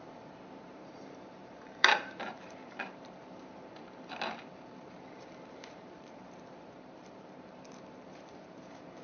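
A few short knocks and clicks as a white plastic plate and small clay fruit pieces are handled on a tile floor, the loudest about one and a half seconds in and two softer ones after it, then only faint ticks.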